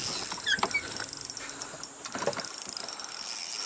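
Spinning reel being worked while a large bass is played on light line: scattered clicks and a few short squeaks about a second in, with a steady high-pitched drone in the background.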